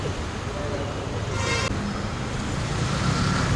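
Street ambience: road traffic running steadily, with people's voices in the background and a short higher-pitched sound just before one and a half seconds in.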